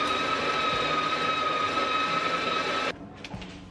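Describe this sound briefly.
Built-in burr grinder of an espresso machine grinding coffee beans.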